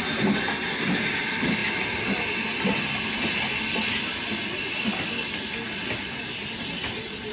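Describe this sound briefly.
BR Standard Class 9F steam locomotive 92214 pulling away with a train.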